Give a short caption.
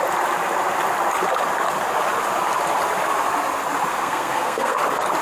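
Steady rush of shallow, muddy stream water, with a few short light splashes as a gillnet is hauled through it by someone wading.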